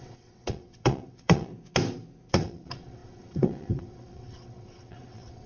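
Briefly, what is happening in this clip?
Steel parts and tools clinking and tapping together as they are handled.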